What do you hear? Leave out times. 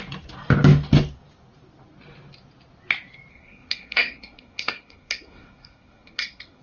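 Sprue cutters snipping plastic miniature parts off their sprue, with handling of the plastic.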